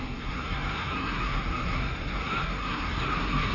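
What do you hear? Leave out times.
Quad bike (ATV) engine running under way on a gravel track, its revs rising and falling over and over with the throttle, with wind buffeting the microphone.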